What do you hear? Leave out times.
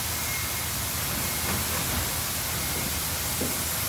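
Mark VII Merchandiser in-bay automatic car wash spraying water over a car: a steady hiss of spray.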